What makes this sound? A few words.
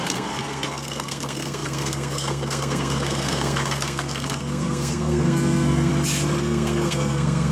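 car baler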